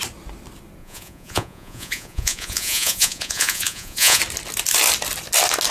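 An Upper Deck hockey card pack's wrapper being torn open and crinkled by hand: light handling at first, then ripping and crinkling from about two seconds in, loudest in three rips near the end.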